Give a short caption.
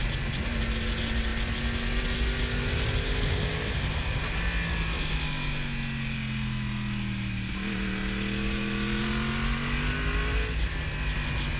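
2015 Yamaha R1's crossplane inline-four engine, heard from on the bike, its pitch rising and falling again and again as it accelerates and rolls off through bends.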